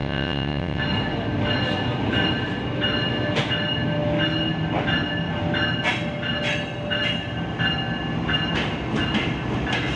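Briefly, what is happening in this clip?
A GE GEU-40 diesel-electric locomotive and its passenger coaches arriving and rolling slowly past.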